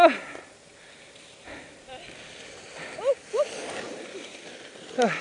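A man's short breathless exclamations, 'ah', 'uh', 'oh', 'ah', each falling in pitch: one at the start, two close together past the middle, one near the end. A faint hiss runs between the later calls.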